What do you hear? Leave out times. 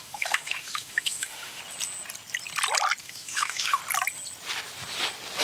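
Water being handled by hand.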